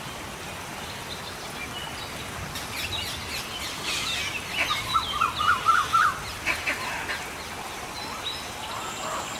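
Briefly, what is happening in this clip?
Birds calling in a forest soundscape.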